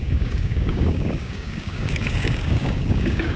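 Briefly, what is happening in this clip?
Heavy wind noise on the camera microphone of a mountain bike riding fast downhill, with the tyres rolling over a dry dirt trail and short knocks and rattles as the bike goes over bumps.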